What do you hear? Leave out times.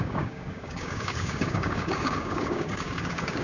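Alpine coaster cart rolling along its steel monorail track, its wheels rumbling and rattling.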